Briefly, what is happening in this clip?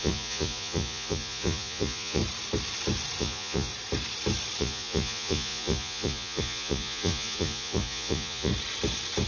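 Philips fully automatic espresso machine frothing milk through its milk carafe.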